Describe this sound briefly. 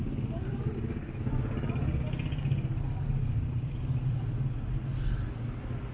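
City street ambience: a steady low rumble of road traffic, with people talking in the background.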